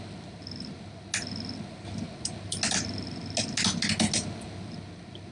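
Computer keyboard being typed on: one keystroke, then short runs of quick key clicks about two and a half to four and a half seconds in, as the word "notepad" is typed into a Windows Run box.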